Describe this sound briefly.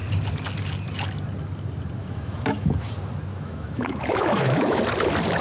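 Kayak paddle strokes.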